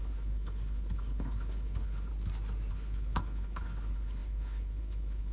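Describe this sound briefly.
Sparse small clicks and light scratches of a cotton bud scrubbing old rotten-belt residue off the pulley and clutch parts of a cassette deck's tape mechanism, at irregular intervals. Under them runs a steady low hum.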